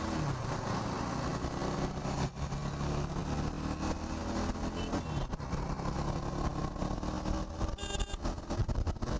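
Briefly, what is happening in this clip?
KTM Duke 390's single-cylinder engine running as the motorcycle is ridden away.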